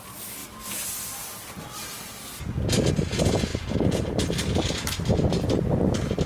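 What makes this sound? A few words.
trolley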